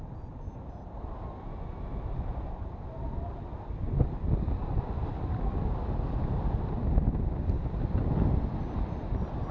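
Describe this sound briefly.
Wind rushing over a camera microphone during paraglider flight.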